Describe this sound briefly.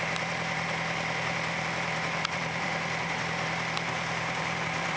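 Motorboat engine running steadily at a constant speed, heard from on board, with an unchanging hum.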